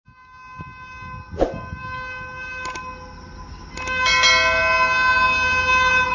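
Train rushing past, cut off abruptly after about half a second. Then an approaching Indian electric locomotive's horn sounds one long steady note, with a few sharp clicks. About four seconds in it gets louder and a second tone joins.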